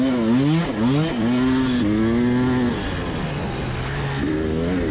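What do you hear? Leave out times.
Husqvarna TE300i 300cc two-stroke dirt bike engine being ridden hard, its revs rising and falling over and over as the throttle is worked.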